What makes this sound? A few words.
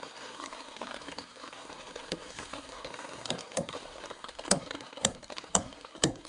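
hammer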